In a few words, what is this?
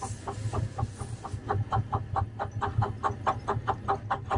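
steam locomotive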